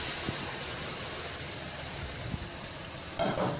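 Julienned vegetables sautéing in a frying pan: a steady sizzle that slowly eases. About three seconds in come two sharp metal clanks of cookware on the stove.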